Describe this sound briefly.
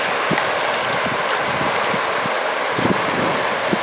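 Waterside wind and rippling water making a steady hiss, with many soft, irregular knocks and clicks throughout.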